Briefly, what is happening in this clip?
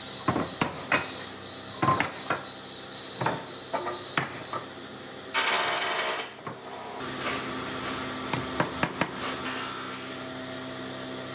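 Pine boards knocking against each other and the workbench as they are unstacked and laid side by side: a quick series of sharp wooden knocks.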